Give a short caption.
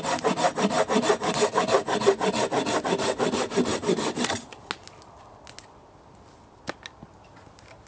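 Hand saw cutting wood in quick, steady back-and-forth strokes.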